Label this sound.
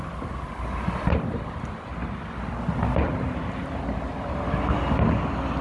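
fireworks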